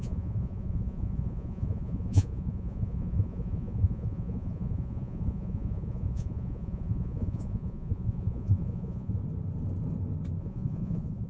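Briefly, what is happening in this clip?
Diesel-hydraulic engine of a DB Class 294 locomotive running with a steady low rumble, heard from the cab while the locomotive moves slowly.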